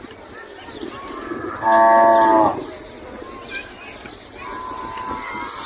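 A cow moos once, a loud steady call of just under a second about two seconds in, over faint high bird chirps. A second, fainter drawn-out call that falls slightly follows about five seconds in.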